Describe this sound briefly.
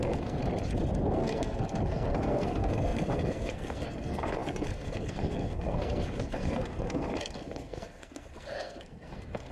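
Mountain bike clattering and rattling fast down a rough dirt trail, a dense run of knocks from the frame, chain and tyres over roots and rocks, with a heavy rush of wind on the mounted camera's microphone.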